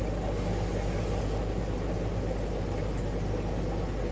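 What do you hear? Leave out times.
Steady low mechanical hum and rumble of fishroom equipment, unchanging throughout.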